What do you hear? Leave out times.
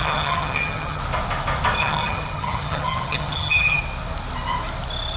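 Outdoor evening chorus of small animal calls.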